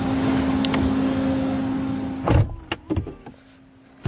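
Car door pulled shut with one loud thud about two and a half seconds in, after which the outside noise drops away. A few lighter clicks and knocks follow as the door settles, and there is one more click near the end.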